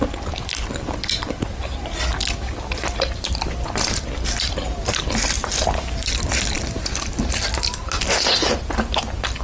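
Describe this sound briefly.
Close-miked eating sounds: moist chewing and mouth smacks as hand-mixed rice and fish curry is eaten, with scattered sharp clicks and a few short scraping sounds from fingers working the food in a steel plate.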